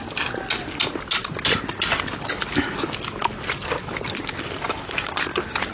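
People eating fried chicken legs by hand: irregular wet smacking, chewing and tearing clicks from mouths and fingers, several a second.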